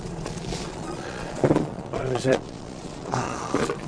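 Lorry's diesel engine idling inside the cab, a steady low hum, with knocks, rustling and a few grunts as the driver reaches down to work on his squeaking seat.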